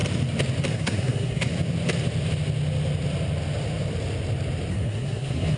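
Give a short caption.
Steady low rumble throughout, with scattered sharp clicks of airsoft gunfire at irregular intervals.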